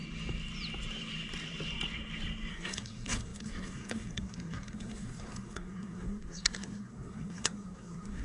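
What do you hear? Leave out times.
Bow-mounted electric trolling motor humming steadily as it moves the bass boat slowly along.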